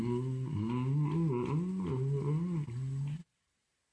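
A man's low voice humming a tune. The pitch rises and falls in smooth arches, then stops abruptly about three and a half seconds in.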